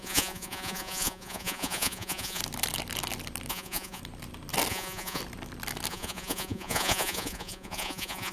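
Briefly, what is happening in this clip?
Clear plastic bags crinkling and rustling without a break as the bagged parts of a miniature drum kit are handled and unwrapped.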